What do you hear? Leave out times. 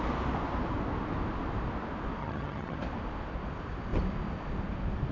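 Road traffic heard from a moving bicycle, with wind on the camera's microphone.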